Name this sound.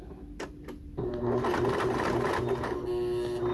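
sewing machine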